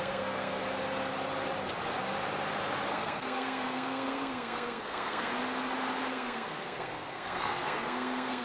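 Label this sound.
skidder engine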